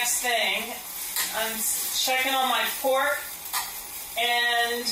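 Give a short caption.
A woman's voice in three short phrases that the recogniser did not take for words, some syllables held as steady notes.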